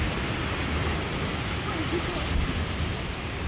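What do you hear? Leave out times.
Wind buffeting the phone's microphone over the steady wash of ocean surf.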